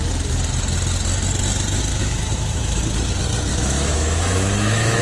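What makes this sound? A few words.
car engine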